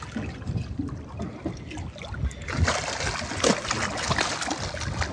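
Water splashing and slapping at a boat's side as a hooked yellowtail kingfish thrashes at the surface. The splashing grows louder from about two and a half seconds in.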